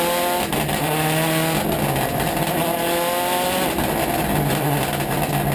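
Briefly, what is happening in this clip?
Mitsubishi Lancer Evolution rally car's turbocharged four-cylinder engine at full throttle, heard inside the cabin: the revs climb again and again, dropping back at each of several upshifts.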